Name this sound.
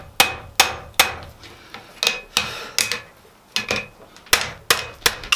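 hammer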